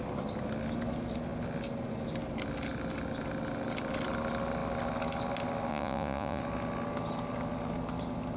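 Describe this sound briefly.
Steady hum of a boat engine running.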